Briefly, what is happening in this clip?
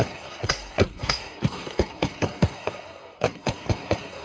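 Gunfire from several guns on a busy range.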